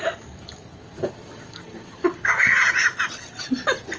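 Short breathy gasps and a loud hissing out-breath from a woman whose mouth is burning from very spicy momos, with laughter near the end.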